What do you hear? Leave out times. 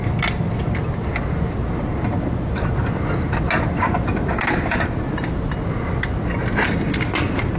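Metal clinks and clicks of drum brake shoes, springs and hardware being handled and fitted onto a 1981 K5 Blazer's rear brake backing plate. The clicks come irregularly.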